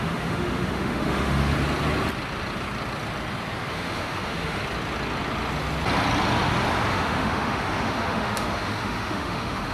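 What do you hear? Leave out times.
A flatbed tow truck's engine running amid passing road traffic.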